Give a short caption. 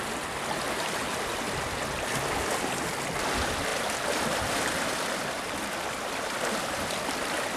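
Floodwater of the River Thames rushing past, a steady hiss of turbulent flowing water.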